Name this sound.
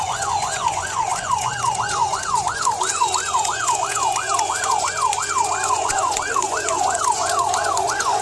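police siren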